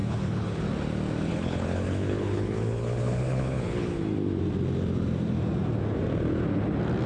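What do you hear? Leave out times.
Pit bike's single-cylinder engine heard from on board, revving up and dropping back again and again as the bike accelerates out of corners and slows into them.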